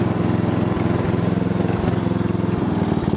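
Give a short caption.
Ride-on mower's engine running steadily under way as it drives across grass, towing an engineless mower behind.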